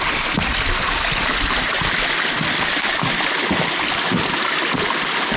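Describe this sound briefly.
Shallow mountain stream flowing over rocks in a steady rush, with footsteps on a snowy path ticking at a steady walking pace.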